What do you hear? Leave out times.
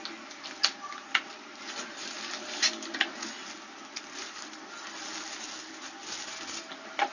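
Handling noises of a cardboard noodle box and a plastic-wrapped bundle of dry noodles being taken out of it, with scattered clicks and taps over a steady background hum.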